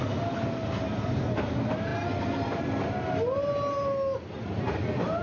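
Passenger train passing at very close range: the steady, loud rumble and rattle of the carriages going by, with a drawn-out high squeal about three and a half seconds in and a shorter one near the end.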